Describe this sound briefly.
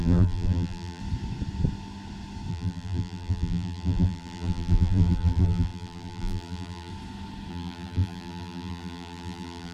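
VR Sm2 electric multiple unit at a station platform, its electrical equipment giving a steady hum with a constant thin high tone and a low drone.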